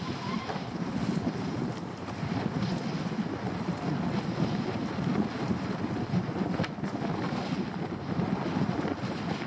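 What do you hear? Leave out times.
Strong wind buffeting the microphone over a choppy sea, with waves rushing and splashing along the hull of a small open boat.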